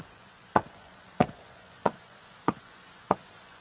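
A regular series of sharp knocks, about one and a half a second, slowly growing fainter, over a steady hiss.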